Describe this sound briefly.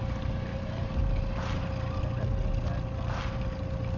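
Boat motor running steadily at slow trolling speed.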